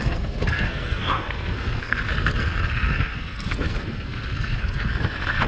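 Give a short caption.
Mountain bike riding down a dirt and rocky trail: continuous wind rumble on the microphone over the tyres rolling and the bike rattling, with scattered sharp clicks and knocks from the rough ground.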